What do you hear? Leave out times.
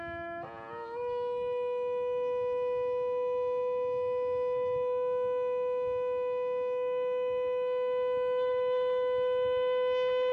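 A shofar (curved horn) is blown in three blasts. The first is short and wavering.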